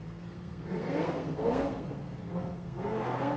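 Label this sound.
car engine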